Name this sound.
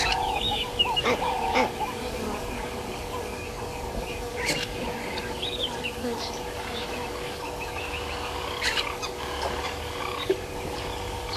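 goose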